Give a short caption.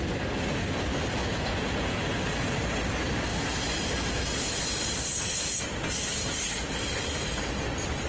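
Freight train cars rolling past close by: steel wheels rumbling and clacking on the rails, loud and steady.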